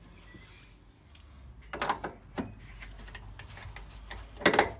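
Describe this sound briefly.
Irregular metallic clicks and clunks of a mounting bolt and socket being fitted and run up by hand into a car's rear axle beam mounting, with scattered light ticks and several louder bursts of clatter.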